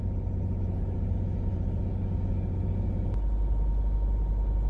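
Sailboat's outboard motor running steadily under way, a low drone. About three seconds in there is a click and the drone shifts to a lower note.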